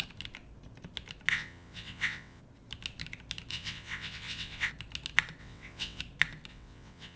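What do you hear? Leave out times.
Touch-typing on an FMJ80 custom mechanical keyboard with lubed NovelKeys x Kailh Cream linear switches, an aluminium half plate and GMK keycaps.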